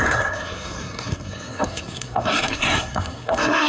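Kitchen knife scraping diced bell pepper across a wooden cutting board into a bowl. A knock with a short ring comes at the start, then a few light taps, then two longer scrapes near the end.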